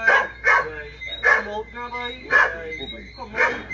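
A dog barking in short single barks, about five of them spread over the few seconds, with a man's voice talking between the barks.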